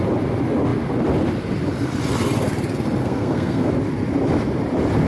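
Steady rumble of road traffic and wind on the microphone, heard from a vehicle moving along a city road. A brief louder hiss comes in about two seconds in.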